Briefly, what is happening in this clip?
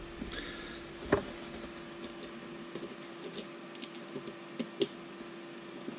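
Scattered light clicks and taps of small plastic and metal parts being handled and fitted by hand on an RC rock crawler's axles and driveshafts, over a steady low hum.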